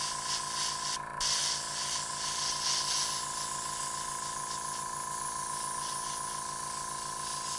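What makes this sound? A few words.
airbrush compressor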